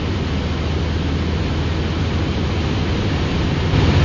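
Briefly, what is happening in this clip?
Engine and propeller of a single-engine piston light airplane, heard as a steady drone inside the cabin in flight.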